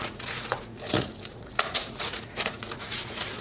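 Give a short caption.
Scissors cutting through thick corrugated cardboard: a string of irregular sharp snips and crunches.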